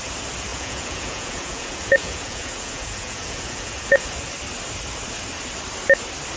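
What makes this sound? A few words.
water, beeps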